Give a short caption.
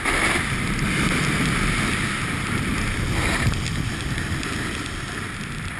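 Wind rushing over the microphone, mixed with the hiss and scrape of edges sliding on packed snow while riding down a groomed piste.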